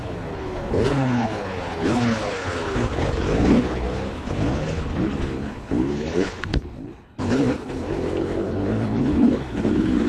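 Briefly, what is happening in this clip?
Dirt bike engines revving up and down hard and constantly changing pitch, the nearest bike loudest with others overlapping, as they climb a rough trail.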